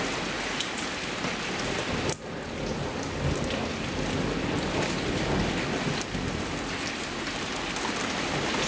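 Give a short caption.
Heavy rain falling steadily on tree foliage, a dense, even hiss of drops on leaves. A few times the level drops suddenly for a moment.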